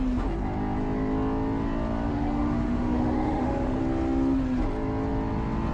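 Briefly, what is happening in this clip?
Honda S2000 engine with a Berk high-flow catalytic converter accelerating hard from inside the cabin, rising in pitch through each gear.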